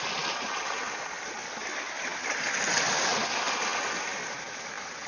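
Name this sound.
waves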